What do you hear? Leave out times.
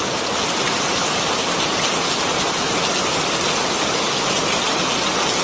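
Heavy rain falling steadily, a dense even hiss with scattered faint drop ticks.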